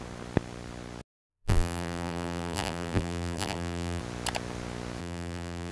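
Steady electrical hum under a hiss of static, with scattered clicks and crackles. The sound cuts out completely for a moment about a second in, then comes back with a loud crackle.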